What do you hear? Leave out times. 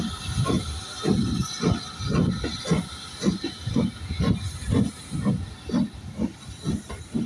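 BR Standard Class 4MT 2-6-4 tank locomotive No 80151 pulling away with its train.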